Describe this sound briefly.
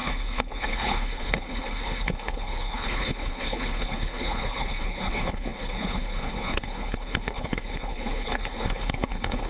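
Wind rush and low rumble on a handlebar-mounted GoPro as a mountain bike rolls fast over a dirt trail, with constant small rattles and knocks from the bike over rough ground.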